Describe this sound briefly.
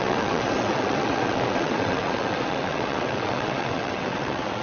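Monorail train pulling out of the station.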